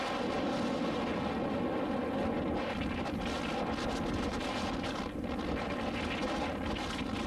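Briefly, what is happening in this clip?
Motorboat engine running steadily at an even speed, a constant drone with a rushing hiss over it.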